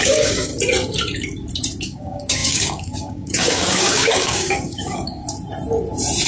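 Water splashing and trickling as soaked rice and its water are scooped by hand from a bowl and tipped into a pot of water for par-boiling, with a few light knocks of the bowl against the pot.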